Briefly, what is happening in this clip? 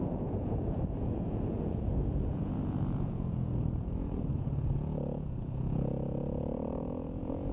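KTM EXC 250 enduro motorcycle engine under hard riding, its revs rising and falling.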